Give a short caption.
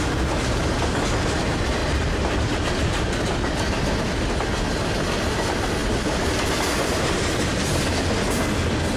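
Double-stack intermodal container train's freight cars rolling past, the steel wheels running on the rails with a steady, unbroken noise.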